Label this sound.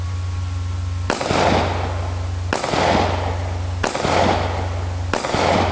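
pistol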